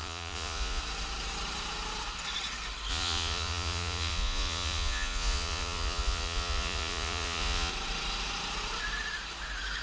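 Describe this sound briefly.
Go-kart engine running on board the kart during hot laps, its pitch rising and falling with the throttle through the corners, over a heavy low rumble of vibration and wind on the onboard microphone.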